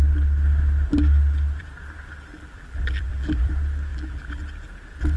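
Wind rumbling over an action camera's microphone in gusts, with a few sharp thuds and scuffs of feet on concrete, the clearest about half a second in.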